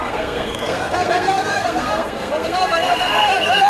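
Crowd of press photographers and onlookers shouting and talking over one another, with many voices overlapping and the calls getting louder near the end.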